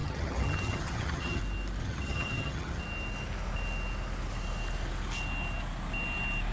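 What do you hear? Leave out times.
Scania S500 truck reversing with its semi-trailer: the reversing alarm beeps in a steady on-off pattern over the low, steady running of its 13-litre straight-six diesel engine.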